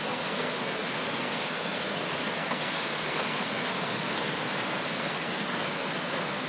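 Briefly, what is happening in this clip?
Creek water pouring over small rock-ledge cascades: a steady rushing and splashing.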